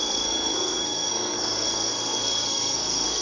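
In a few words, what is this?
cordless drill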